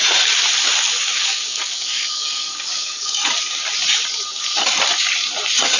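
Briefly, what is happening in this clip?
Hoe blade scraping over bare dirt and dragging cut weeds together into a pile, in irregular scrapes and rustles over a steady high hiss.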